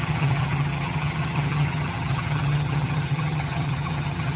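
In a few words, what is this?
truck engine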